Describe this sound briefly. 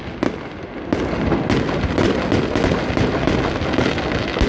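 Aerial fireworks display: a dense, irregular run of shell bursts, bangs and crackles.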